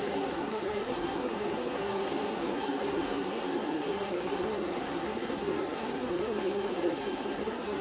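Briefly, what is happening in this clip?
1979 Goblin Housemaid GL888 upright vacuum cleaner switched on.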